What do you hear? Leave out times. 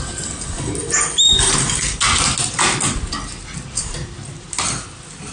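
Pair of rosy-faced lovebirds chirping and squeaking in short, sharp, high calls, in quick runs.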